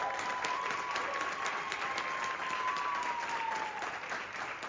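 Audience applause: dense, steady clapping from a full hall. A single long high tone rides over it until about four seconds in.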